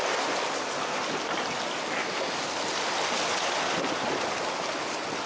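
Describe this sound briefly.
Wind rushing over the microphone together with water washing.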